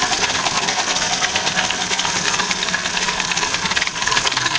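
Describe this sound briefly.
Tractor diesel engine running steadily on a blend of 80% jatropha biodiesel and 20% fossil diesel.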